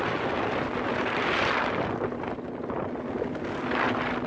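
Wind buffeting the microphone over the steady drone of a motorboat's engine, heard from aboard the boat while it is under way.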